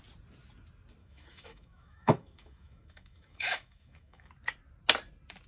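Cordless tool parts handled on a wooden workbench: a sharp knock about two seconds in, a short scrape, then a couple of sharp clicks near the end, over a low steady background hum.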